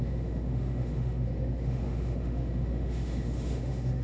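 A steady low background rumble with a faint hiss above it.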